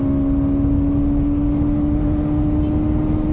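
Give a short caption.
Bajaj Pulsar NS200's single-cylinder engine pulling through the gears.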